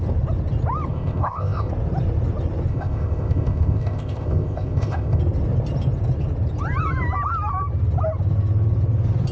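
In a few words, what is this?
sled dogs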